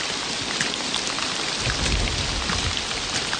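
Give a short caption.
Steady heavy rain falling.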